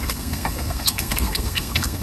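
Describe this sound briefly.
A man chewing mango and smacking his lips, heard as a quick, irregular string of small mouth clicks.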